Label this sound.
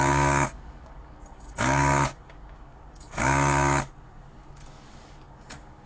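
desoldering gun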